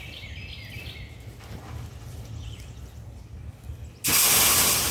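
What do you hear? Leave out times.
Wire livestock panel set down onto a stack of metal panels on a trailer.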